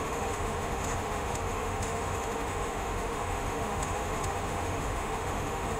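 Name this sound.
hum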